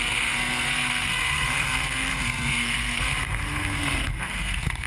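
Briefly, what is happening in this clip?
Rally car engine running hard on a gravel stage, its note repeatedly rising and falling back as the driver shifts up through the gears, over a steady hiss of tyres on gravel and wind.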